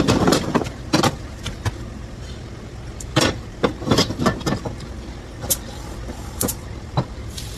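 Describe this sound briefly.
Cooking utensils knocking and clinking against a frying pan and a cooking pot, in many separate irregular strikes, as fried pakoras are lifted out of the hot oil and dropped into curry gravy.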